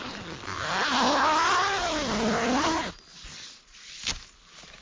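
A drawn-out vocal sound, wavering down and up in pitch for about three seconds, then breaking off. A single sharp click follows a second later.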